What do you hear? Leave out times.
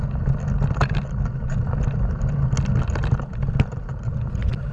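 Wind rushing over the microphone of a mountain bike riding fast along dirt and sand trail, with frequent short rattles and knocks from the bike over bumps.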